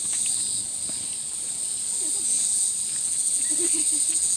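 Steady, high-pitched insect chorus from the trees, which turns into a rapid pulsing and grows louder about two and a half seconds in.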